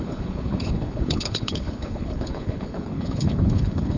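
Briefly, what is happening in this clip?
Wind rumbling on the microphone during a climb up a steel lattice tower.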